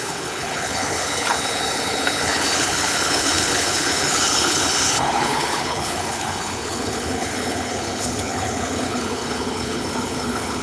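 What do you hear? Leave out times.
Oil-fired boiler's burner running steadily, a constant rushing noise.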